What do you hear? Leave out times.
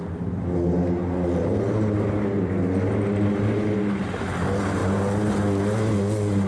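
Rally car engine revved hard through the gears, its pitch climbing and dropping again and again at each shift and lift, with tyre noise on loose, muddy ground.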